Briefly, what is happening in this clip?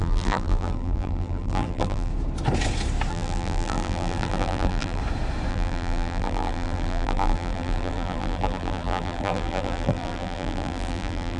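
Car's engine and tyre rumble heard from inside the cabin as the car rolls slowly forward.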